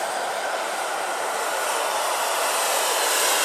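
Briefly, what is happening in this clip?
Turbine engine of a 1/5-scale radio-controlled Kamov Ka-32 helicopter with coaxial rotors, running in flight: a steady high whine over a rush of rotor and exhaust noise.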